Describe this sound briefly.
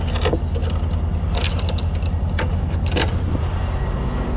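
Tractor-trailer's diesel engine idling steadily.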